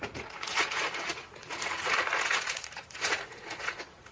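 Small clear plastic parts bag being handled and worked open in gloved hands, crinkling in irregular bursts that stop about three and a half seconds in.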